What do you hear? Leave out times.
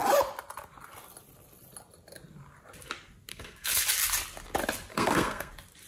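Plastic containers and a glitter bottle handled, tapped and shaken over a glass baking dish as glitter and slime ingredients are emptied in: irregular clicks, rattles and rustling.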